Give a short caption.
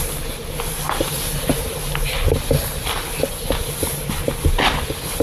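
Footsteps on a gravelly dirt floor: irregular light steps all the way through, over a faint steady high hiss.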